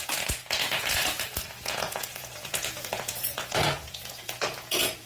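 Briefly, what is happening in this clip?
Curry leaves, garlic and mustard seeds sizzling and crackling in hot oil in a small tempering pan.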